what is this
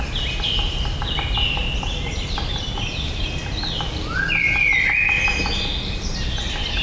Soundscapes > Nature
250418 11h59 Gergueil West forest Wood Pecking bird
Subject : Heard this sound in the forest, I was wondering if it was someone out there hamering something or whatnot. It surly was a bird Date YMD : 2025 04 18 11h59 Location : Gergueil France. Hardware : Tascam FR-AV2, Rode NT5 ORTF Weather : Half clear half cloudy, mostly on the cloudy side. Processing : Trimmed and Normalized in Audacity. Probably some fade in/out.
Tascam, field, FR-AV2, cote-dor, country-side, countryside, ORTF, bugs, rural, france, Bird